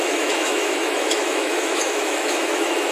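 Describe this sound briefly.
A steady whooshing hum from a WAP-7 electric locomotive standing coupled to a coach, with a few faint light clicks spread through it.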